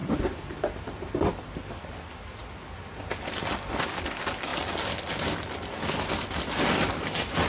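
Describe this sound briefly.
Cardboard puzzle box being handled, with a series of sharp taps and knocks.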